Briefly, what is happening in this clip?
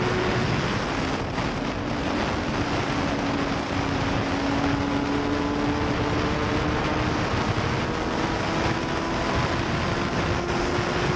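In-car sound of an F1000 race car's 1000 cc motorcycle-derived engine pulling hard at high revs under heavy wind and road noise.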